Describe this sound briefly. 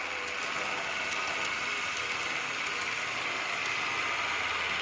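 Piko N-scale BR 442 Talent 2 model train running along the track: a steady whir from its motor and wheels, running through the stretch with two turnouts without stalling.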